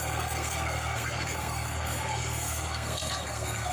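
Massey Ferguson 240 tractor's three-cylinder diesel engine running steadily while it pulls a seed drill, with a short clink about three seconds in.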